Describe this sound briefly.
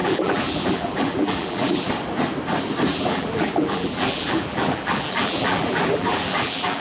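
Steam train heard from an open carriage window.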